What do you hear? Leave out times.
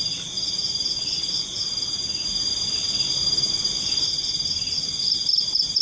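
Steady high-pitched chorus of night insects in tropical forest.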